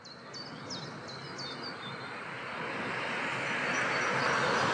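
A tram approaching along the track, its running noise growing steadily louder. In the first two seconds a bird calls a quick run of about five high notes.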